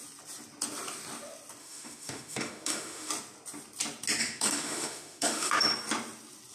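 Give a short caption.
Yellow plastic spatula scraping and knocking against a non-stick kadhai while stirring thick semolina halwa, in irregular strokes.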